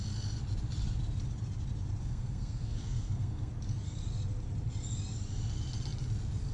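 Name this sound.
RC car motor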